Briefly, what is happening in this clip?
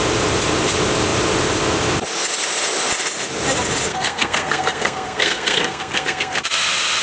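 A series of short metalworking shots.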